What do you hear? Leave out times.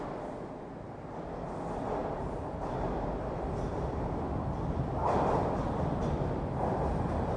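Toronto TTC subway train running.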